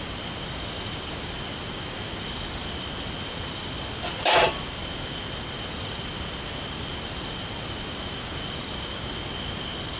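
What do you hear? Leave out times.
Night chorus of crickets and other insects: a steady, rapid, high-pitched trilling.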